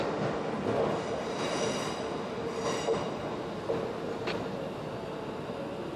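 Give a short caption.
Yellow Network Rail diesel multiple unit passing close along a station platform, its wheels clicking over rail joints.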